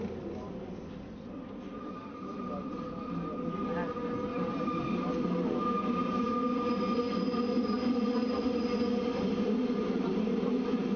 12 million people means of transport. Metro of Paris is where society is classless.
Paris, France, December 2010